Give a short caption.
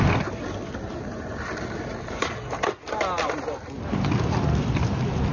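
Skateboards on a walkway.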